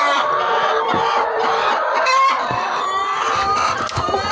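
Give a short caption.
A flock of brown laying hens clucking and calling over one another, with scattered sharp clicks mixed in.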